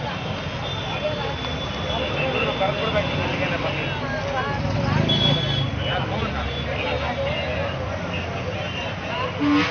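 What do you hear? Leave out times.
A crowd of people talking over one another, with road traffic running and a few short, high vehicle horn toots.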